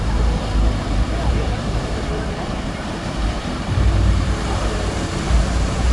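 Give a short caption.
Wind buffeting the microphone in uneven low rumbles over a steady wash of water from the Merlion fountain's jet falling into the bay, with people chattering in the background.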